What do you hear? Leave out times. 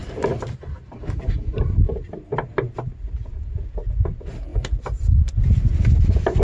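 Scattered clicks, taps and scrapes of gloved hands handling a diesel fuel filter and its housing in an engine bay.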